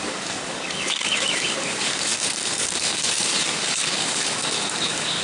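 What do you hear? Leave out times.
Mango leaves and twigs rustling and crackling close to the microphone as the branches are brushed through, in irregular bursts with sharp clicks.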